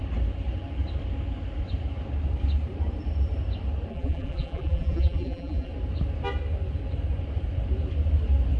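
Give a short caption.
Traffic noise at a jammed intersection.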